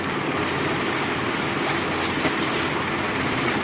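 Steady rumbling background noise, with faint crinkling of clear plastic wrap as hands handle a tin car-shaped pencil box, around the middle and again near the end.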